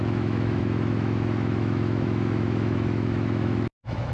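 Harley-Davidson Road King's V-twin engine running steadily at cruising speed, with wind rushing over the microphone. It cuts off suddenly near the end, giving way to quieter, less even engine running.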